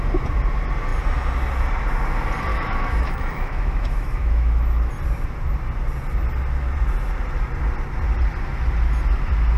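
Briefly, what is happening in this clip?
Car cabin noise from a dashcam in slow city traffic.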